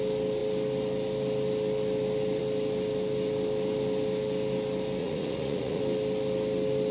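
Pressure washer running steadily, a constant motor whine under the hiss of its water jet spraying onto a soaked rug.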